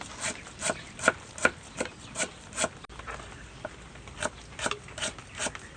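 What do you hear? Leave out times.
Cleaver slicing lemongrass stalks into thin rings on a round wooden chopping board.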